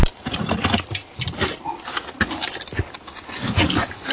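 A loud rush of wind on the microphone cuts off abruptly a quarter-second in. Then come faint scattered scuffs, clicks and crunches of shoes on gritty sandstone as a heavily loaded gravel bike is pushed over rocks, a little louder near the end.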